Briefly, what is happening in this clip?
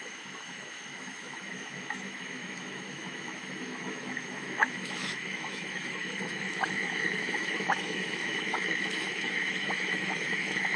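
Tuttnauer 2340E tabletop autoclave venting steam after a manual stop.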